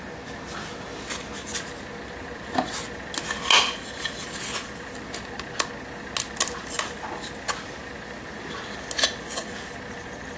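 Riparium planter parts being handled: a clear plastic cup with a mesh liner clicking and scraping against a dark mounting plate as they are fitted together. One sharp click about three and a half seconds in is the loudest, with scattered smaller clicks after it.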